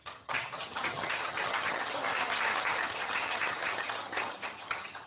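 Audience applauding: a dense patter of clapping that starts at once, holds for about five seconds, then thins out and stops near the end.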